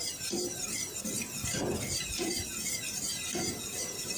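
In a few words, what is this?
whisk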